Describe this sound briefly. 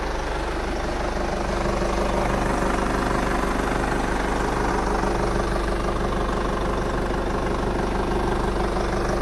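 2005 Kia Sportage engine idling steadily with the hood open.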